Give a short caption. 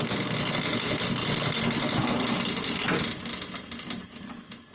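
Drill press running a quarter-inch bit through a metal lawn-mower clutch disc: a steady mechanical drilling noise that starts abruptly.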